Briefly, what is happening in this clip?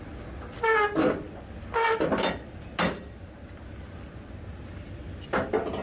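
Metal tie-down hardware clanking and rattling as a load is strapped down.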